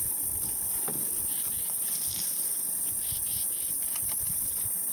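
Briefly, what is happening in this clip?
Steady high-pitched insect chorus, with a few faint clicks and soft knocks scattered through it.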